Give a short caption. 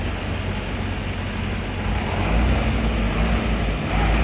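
Loaded trucks' engines running as they drive off over the ramp.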